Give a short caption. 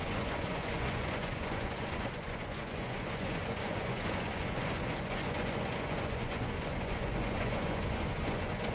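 Hail and rain drumming steadily on a truck's cab and windscreen, heard from inside the cab, mixed with tyre noise on the slushy road.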